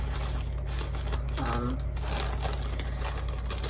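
A clear plastic resealable bag crinkling as it is handled and pulled open by hand, with a steady low hum underneath.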